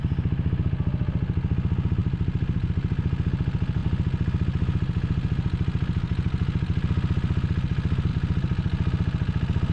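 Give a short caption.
Motorcycle engine idling steadily close by, with an even rapid pulse and no revving.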